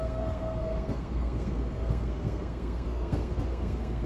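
Washington Metro railcar heard from inside the cabin while running: a steady low rumble of the car in motion, with a steady whine that cuts off about a second in, and a few faint clicks after it.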